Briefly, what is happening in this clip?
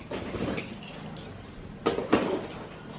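Knife blade slitting and scraping along the packing tape on a cardboard box, with irregular scratches, taps and rustles of the cardboard.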